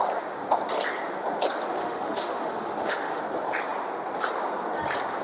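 A group clapping hands together in a steady beat, flamenco palmas, about three claps every two seconds, over a continuous background wash.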